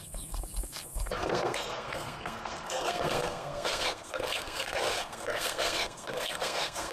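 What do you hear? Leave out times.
Hand work on wet clay tiles: light taps.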